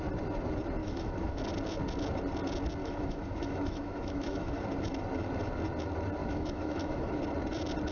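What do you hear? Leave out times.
Road noise of a Max II 6x6 amphibious ATV being flat-towed on pavement.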